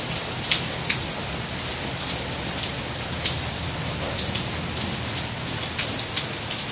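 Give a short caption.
Steady rain falling on trees and waterlogged ground, with frequent sharp ticks of single drops landing close by.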